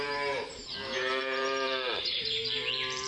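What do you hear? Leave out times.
Cows mooing: three long, drawn-out moos in a row.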